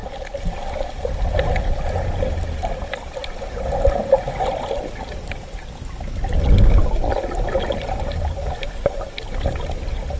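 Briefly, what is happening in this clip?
Muffled underwater water noise, a steady sloshing hiss.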